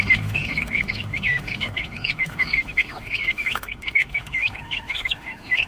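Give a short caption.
A flock of young game fowl chicks peeping rapidly and continuously.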